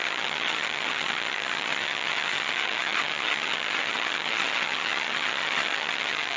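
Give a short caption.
Heavy rain falling, a steady, even rush of noise.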